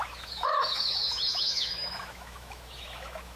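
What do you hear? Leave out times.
Animal calls.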